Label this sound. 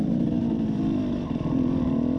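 dirt bike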